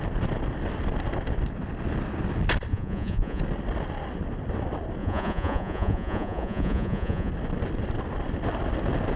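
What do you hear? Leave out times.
Strong wind buffeting the microphone throughout.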